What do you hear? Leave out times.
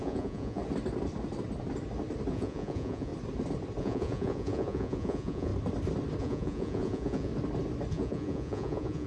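ICF passenger coaches running along the track: a steady rumble with the clickety-clack of wheels over rail joints.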